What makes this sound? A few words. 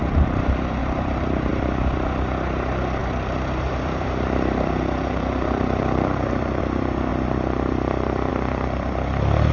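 light aircraft engine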